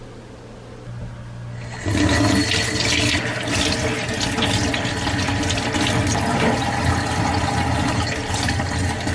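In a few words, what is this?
kitchen tap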